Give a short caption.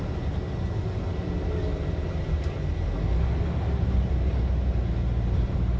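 Scania bus engine thrashing under load, heard from inside the saloon as a loud deep drone that rises and falls in waves as the bus works through the gears.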